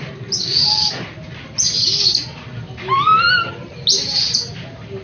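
Baby monkey crying in fear: three shrill screams, alternating with lower, wavering whimpering cries.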